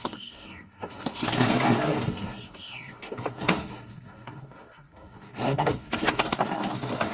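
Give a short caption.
A domestic pigeon flapping its wings in a small cage, in several flurries of wingbeats with short pauses between them.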